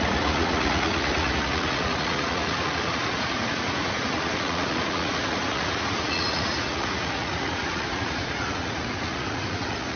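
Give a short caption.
Small single-cylinder diesel engine running steadily with a fast, even firing beat, driving a rice paddy thresher as bundles of stalks are fed into its spinning drum.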